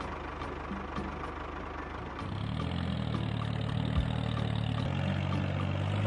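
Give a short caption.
Tractor engine running steadily with a low chug and faint regular ticks, its note shifting a few times.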